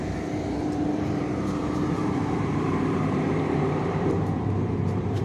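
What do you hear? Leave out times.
Inside an ER9M electric commuter train: a steady low electrical hum with running noise.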